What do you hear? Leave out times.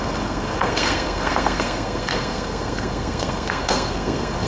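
Scattered small clicks and faint rustles of hands fitting a plug onto a power-steering fluid reservoir to stop the fluid running out.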